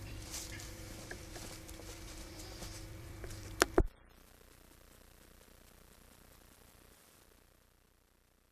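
Steady low machine hum with a few light ticks. It stops with a loud click about four seconds in, and the sound then fades to near silence.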